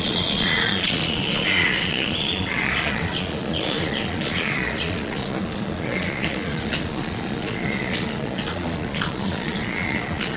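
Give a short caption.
Close-up eating sounds of a man mixing rice with mashed taro-leaf greens by hand on a steel plate and chewing with his mouth open: wet squishing, smacking and lip clicks, repeated throughout over a steady low hum.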